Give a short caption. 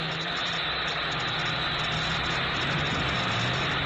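Gptoys Aviax F2C quadcopter's motors and propellers whirring loudly, heard from its onboard camera, the motor pitch wavering up and down as the throttle changes while it takes off from grass.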